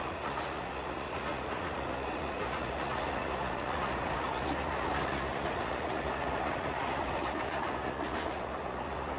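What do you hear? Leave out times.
Amtrak California Zephyr passenger train of double-deck Superliner cars rolling along the track: a steady rumble of wheels on rail.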